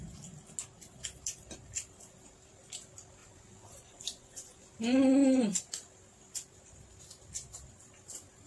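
Close-up eating sounds: soft mouth clicks and smacks of chewing, along with fingers handling food. About four and a half seconds in, a short hummed "mmm" from the eater.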